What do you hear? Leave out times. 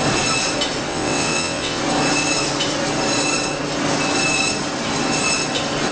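Automatic poultry cut-up line running: a steady mechanical din of conveyors and the overhead shackle line, with metallic clinks and squeals repeating throughout.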